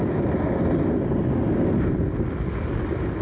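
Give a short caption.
Wind buffeting the camera's microphone during descent under an open parachute canopy.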